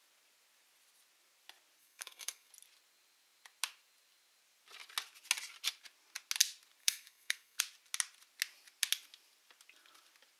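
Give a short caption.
Plastic back cover of a Karbonn A19 smartphone being snapped on by hand: a quick run of sharp plastic clicks as its clips seat around the edges, after a few scattered clicks as the battery is fitted.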